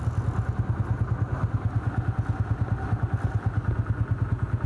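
Small motorcycle engine idling with a rapid, even pulse.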